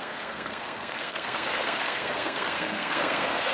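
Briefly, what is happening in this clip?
Wash from a container ship and its escort tug, water churning and splashing along the hull, swelling and easing several times.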